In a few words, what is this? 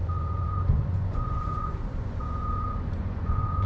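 backup alarm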